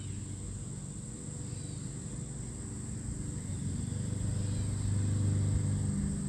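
Insects trilling steadily in one high tone, with a few short chirps over it and a low hum that grows louder through the second half.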